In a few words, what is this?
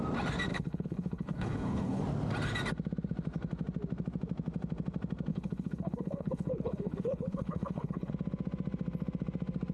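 motorcycle engine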